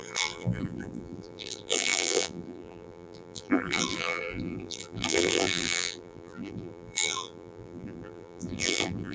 Eating slurping borscht soup at the festival
eastern, lunch, russian, food, soup, taste, dishes, slavic, bowl, beetroot, slurping, borscht, red, smak, eating, ukraine, festival, coisine, ukrainian, beet, lithuanian, european, polish, cabbage